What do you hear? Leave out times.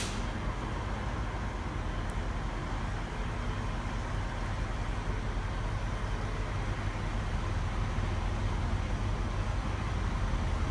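Diesel trains in a station.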